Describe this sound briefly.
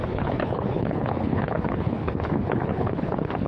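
Wind buffeting the microphone over the running noise of a vehicle driving a rough forest road, with a constant patter of small knocks and rattles from the bumpy surface.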